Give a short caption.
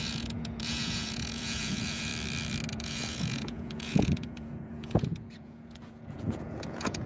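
Fishing reel being cranked under load against a sturgeon on a deeply bent rod, its gears whirring and clicking over a steady low hum.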